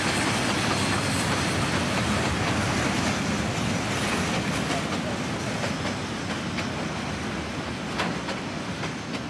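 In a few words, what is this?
steam train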